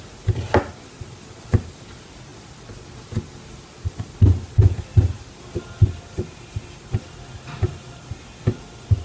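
Irregular soft knocks and taps of a metal blade and fingers against a tabletop as the blade is pressed down through a lump of Play-Doh, with a cluster of louder knocks about four to five seconds in.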